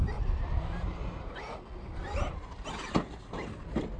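Traxxas XRT RC monster truck's brushless electric motor whining up in short bursts of throttle, followed by two sharp knocks about a second apart near the end.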